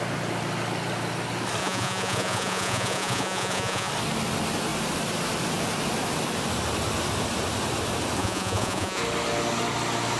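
Small waterfall and creek rushing over rocks close by: a loud, steady hiss of falling water.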